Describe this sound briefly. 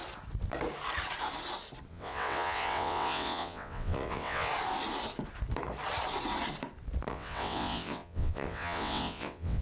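Bailey-pattern hand plane taking light shavings off a figured white oak board.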